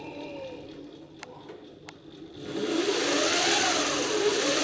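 MY1020 brushless electric motor driving a chain, spun up by taps on the throttle: about two and a half seconds in, a loud whir starts and its whine rises and falls twice. Before that, a low steady hum and two light clicks.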